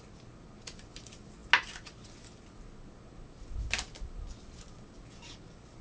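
Trading cards handled by gloved hands and laid onto a stack: scattered soft clicks and rustles, with two sharper snaps, one about two seconds in and a louder one about four seconds in with a low thump.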